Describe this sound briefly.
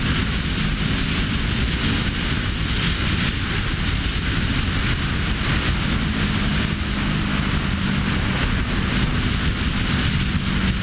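Sport motorcycle engine running at a steady cruising speed, with heavy wind rush over the camera's microphone.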